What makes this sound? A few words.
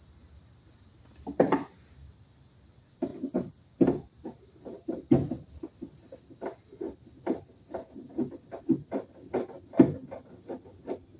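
screwdriver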